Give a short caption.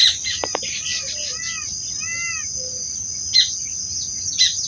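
Birds chirping in short, scattered calls over a steady, high-pitched insect hum.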